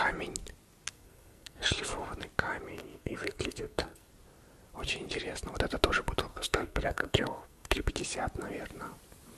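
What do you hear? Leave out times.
A man whispering close to the microphone in several stretches with short pauses, with many soft clicks through it.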